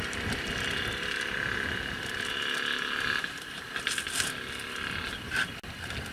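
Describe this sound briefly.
Outdoor ambience: an uneven low wind rumble on the microphone, with a few faint high calls and thin whistling tones over it.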